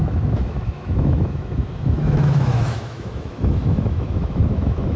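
Wind and running noise from a moving passenger train as an oncoming diesel-hauled train passes on the next track. About two seconds in, the locomotive's engine drone swells and goes by, followed by the rumble and rattle of its coaches passing close alongside.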